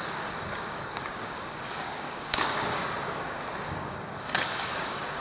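Ice hockey play heard in an indoor rink: a steady hiss of the hall with two sharp, echoing cracks about two seconds apart, the crack of puck and sticks. A faint steady high tone sits under it throughout.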